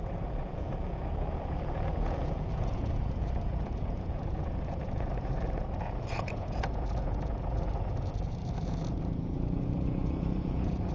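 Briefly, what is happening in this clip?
Motorcycle engine running as it rides slowly through congested city traffic, among the engines of surrounding cars and scooters.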